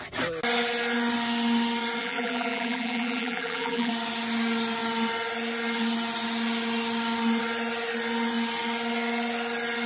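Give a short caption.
Quick, rough scraping strokes on the glue-crusted fiberglass boat floor.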